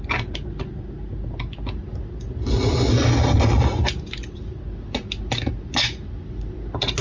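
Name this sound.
paper cutter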